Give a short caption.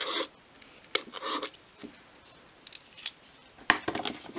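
Craft knife blade scoring and scraping the edge of a small varnished obeche-wood workbench, in a few short scratchy strokes.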